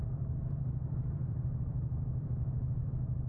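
Steady low drone of engine and tyre-on-road noise inside a lorry's cab cruising at motorway speed. It cuts in abruptly with a click just after the start.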